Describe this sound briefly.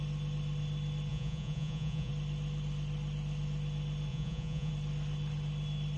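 Fishing boat's inboard diesel engine running steadily, heard from inside the wheelhouse: a loud, even drone with a strong low hum.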